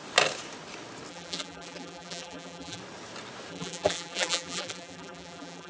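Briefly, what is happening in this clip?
Scattered light clicks and paper rustles as cardstock poinsettia leaves are handled and pressed together and glue dots are taken off their roll and backing strip.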